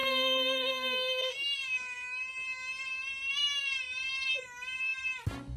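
A cat yowls one long, drawn-out note that wavers slightly in pitch for about five seconds and breaks off near the end, where a burst of low knocking noise comes in.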